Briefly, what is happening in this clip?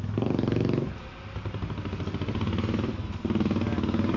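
Royal Enfield Bullet 350's single-cylinder engine through a loud SC Project aftermarket silencer.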